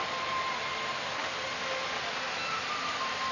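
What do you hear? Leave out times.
Steady air-conditioning hiss in a Boeing 787-8 cabin.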